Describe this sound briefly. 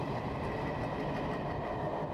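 Freight train hauled by two diesel locomotives passing through a station without stopping.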